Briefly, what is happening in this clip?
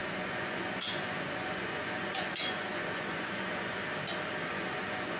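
Metal tongs clinking against a stainless-steel bowl and pan as pieces of raw salmon are lifted across: about seven short, sharp clinks at irregular intervals over a steady hum.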